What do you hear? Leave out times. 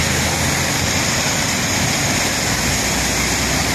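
Road traffic: a steady wash of cars and trucks passing on the street, with engine hum that swells now and then.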